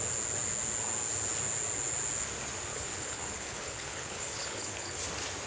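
Shallow river flowing over rocks, an even steady rush, with an insect's high steady trill that stops about two and a half seconds in.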